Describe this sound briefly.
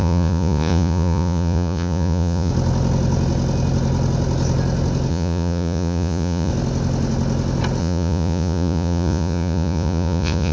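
Diesel engines of a JCB 3DX backhoe loader and a tractor running steadily.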